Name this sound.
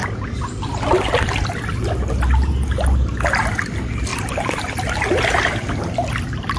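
wading footsteps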